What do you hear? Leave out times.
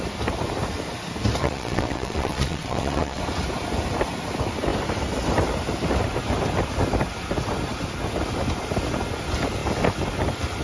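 Wind buffeting the microphone in irregular gusts as a fishing boat runs at speed, with the boat's running noise underneath.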